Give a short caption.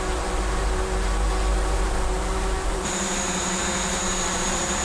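DJI Mavic quadcopter drones (Mavic Air, Mavic Pro and Mavic 2 Zoom) hovering in turn close to the microphone: a loud, steady propeller whine made of several pitched tones.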